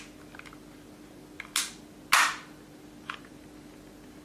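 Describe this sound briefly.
Sharp mechanical snaps of a Tokyo Marui H&K USP gas blowback airsoft pistol's hammer and decocking lever being worked by hand.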